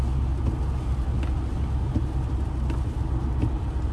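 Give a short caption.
Steady low road and tyre rumble inside a car cabin driving on a wet highway, with scattered light ticks.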